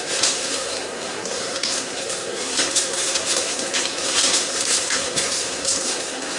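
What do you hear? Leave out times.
Schipperke puppies scrabbling and tussling on newspaper: scattered rustles of paper and small clicks of claws.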